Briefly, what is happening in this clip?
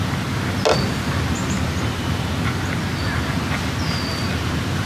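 A few sharp taps and clicks of a watercolour brush working against a paint palette.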